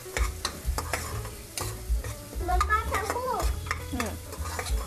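Steel spoon stirring and scraping onion and ginger-garlic paste frying in oil in a pressure cooker, with repeated clicks of the spoon against the pot over a faint sizzle. The paste is being fried until its raw taste cooks off.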